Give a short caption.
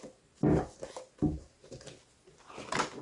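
A paperback manga volume being handled and opened: short rustles of paper pages and the card cover being bent back.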